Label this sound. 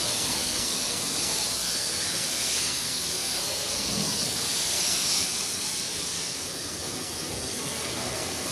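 pressure washer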